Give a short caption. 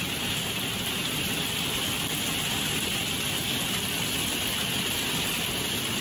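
Heavy rain pouring down steadily, splashing on wet patio paving: an even, unbroken hiss with no let-up.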